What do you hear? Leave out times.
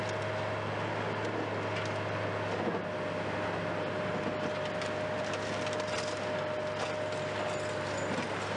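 Hitachi long-reach demolition excavator running steadily under load, with a thin steady whine, while its demolition jaws crunch through concrete in scattered cracks and crackles of breaking, falling debris.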